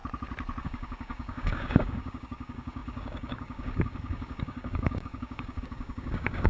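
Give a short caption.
ATV engine running at a steady, even speed while riding, with repeated bursts of knocks and rattles over the ride.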